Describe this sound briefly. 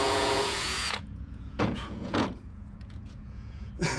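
Cordless drill running in several bursts, each spinning up and winding down.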